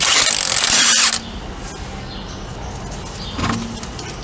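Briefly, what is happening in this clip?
Impact wrench hammering lug nuts loose on a car wheel.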